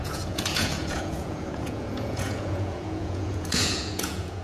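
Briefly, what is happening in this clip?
Scattered light clicks and taps as a folding bicycle and the small clear plastic stand under its pedal are handled and balanced.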